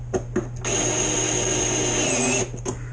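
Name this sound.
electric screwdriver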